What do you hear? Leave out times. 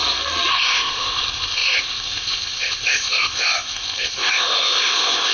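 Film soundtrack heard from a TV: steady heavy rain.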